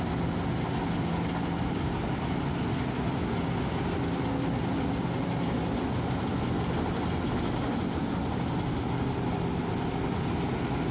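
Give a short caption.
Claas Crop Tiger 40 tracked combine harvester running steadily while cutting and threshing rice: a continuous diesel engine and machinery drone.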